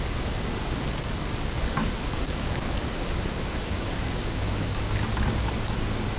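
Computer mouse clicking about seven times, light sharp clicks, some in quick pairs, over a faint steady room hiss and hum.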